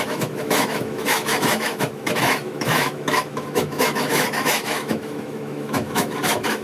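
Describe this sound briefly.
Long-handled scraper rasping old foam off a fiberglass boat hull bottom in quick, irregular strokes, with a couple of short pauses, over a steady low hum.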